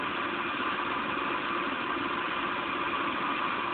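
Steady rain falling during a thunderstorm, an even hiss with no thunder.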